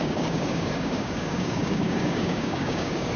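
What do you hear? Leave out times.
GO Transit bilevel passenger coaches rolling past on curving track: a steady rumble of steel wheels on the rails.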